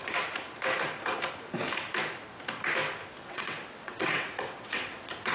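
Maine Coon kitten raking its claws down a sisal-rope scratching post: a dozen or so short rasping scratches, about two a second, in uneven pairs and singles.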